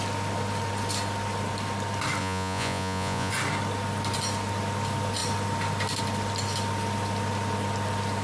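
Chips deep-frying in hot oil in a deep steel pan: a steady sizzle with scattered crackles and pops, over a constant low hum.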